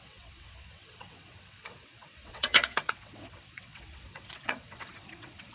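Metal clanks and knocks as a hand tractor's steel handlebar is handled and fitted back onto the frame, with a quick cluster of sharp clacks about halfway through and scattered lighter ticks around it.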